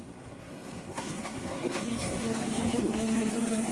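Diesel locomotive running with a steady hum that grows louder from about a second in, with a few sharp clicks over it.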